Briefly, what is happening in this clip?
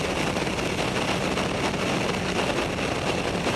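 Suzuki GSX-R 1000 K4 inline-four sport bike running at road speed, heard from on board under heavy wind rush at the microphone.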